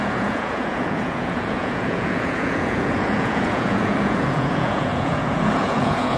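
Steady road traffic noise from cars driving along a city street. A short high-pitched sound comes right at the end.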